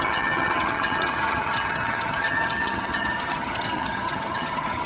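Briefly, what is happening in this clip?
Sound-equipped HO scale model diesel locomotive sounding its horn.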